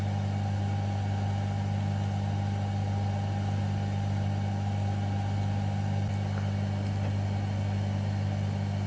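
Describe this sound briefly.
A steady low hum with strong, even lines near 100, 150 and 200 Hz, the pattern of mains-frequency electrical hum.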